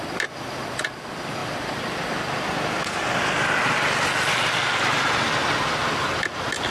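A vehicle passing by: a rushing noise swells to a peak about halfway through, then fades. A few sharp clicks come near the start and near the end.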